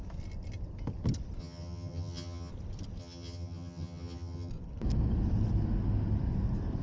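Small clicks and knocks of fishing gear being handled in a kayak, the sharpest about a second in. About four and a half seconds in, a steady low rumble starts suddenly and carries on.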